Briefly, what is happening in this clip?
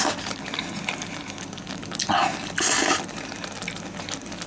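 A person slurping thin ramen noodles from a hotpot, several short noisy slurps with pauses between them.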